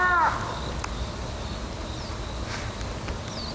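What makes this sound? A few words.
animal call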